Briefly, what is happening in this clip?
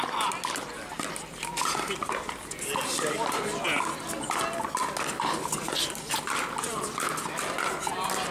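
Pickleball paddles striking the hard plastic ball in repeated sharp pops, from this rally and the neighbouring courts.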